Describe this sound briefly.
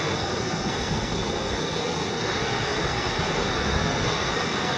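Flash-flood water flowing down a desert wash, a steady rushing of muddy, debris-laden water.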